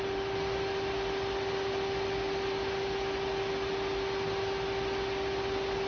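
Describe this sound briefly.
A steady hum at one unchanging pitch, with a fainter overtone an octave higher, over a low hiss.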